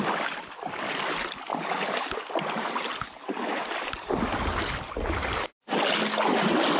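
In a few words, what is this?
footsteps in water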